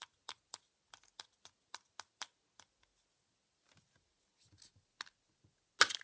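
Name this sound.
chocolate egg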